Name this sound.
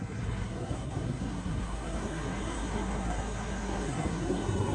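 tram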